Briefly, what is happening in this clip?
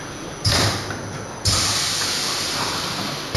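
Pneumatic jar-filling machine cycling.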